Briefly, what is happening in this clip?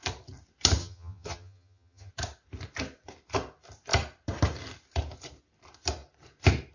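Pink fluffy slime studded with small beads, kneaded and squished by hand. It gives a run of irregular sticky crackles and pops, some louder snaps among them.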